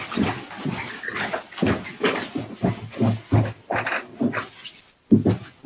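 A dog whimpering and whining in a string of short, faint sounds, several a second, with a brief pause near the end.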